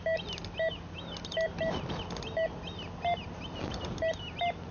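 Carp rod bite alarms giving short single bleeps, about nine at irregular intervals, as the lines are wound tight on the reels; faint quick clicking from the reel between bleeps.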